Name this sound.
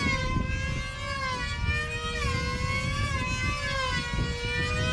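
model airplane engine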